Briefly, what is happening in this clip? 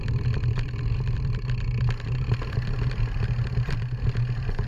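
Mountain bike riding down a rough dirt forest trail, heard from a handlebar-mounted camera: a steady low wind rumble on the microphone with constant rattling and clicking from the bike and tyres over the ground. It starts abruptly and stays loud.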